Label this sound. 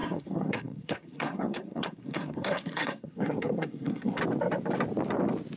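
drill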